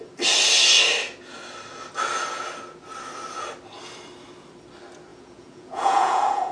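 A man breathing hard through the effort of dumbbell bench presses: four forceful, hissing breaths, the loudest about half a second in and another near the end.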